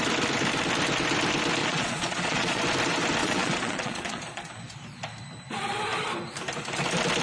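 High-speed brush-making machine running with a fast, dense mechanical clatter of many strokes a second. It goes quieter for about two seconds just past the middle, then the clatter picks up again.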